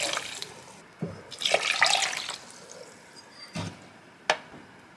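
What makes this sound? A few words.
pouring water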